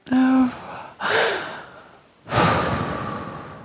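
A woman's short voiced hum, then two breathy exhales, the second longer and fading out, close to a headset microphone.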